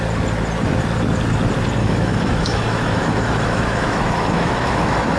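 A motor vehicle's engine humming steadily under rushing wind and road noise, the rush growing louder near the end. One short sharp tick about two and a half seconds in.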